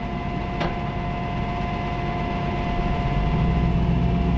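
Flatbed tow truck's engine running with a steady high whine over it while the tilted bed's hydraulics are worked, the low rumble growing louder about three and a half seconds in. A single sharp click about a second in.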